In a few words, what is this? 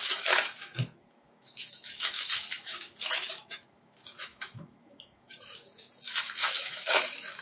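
card pack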